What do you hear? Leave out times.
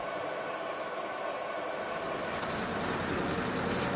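A vehicle on the move: steady engine and road noise at an even level.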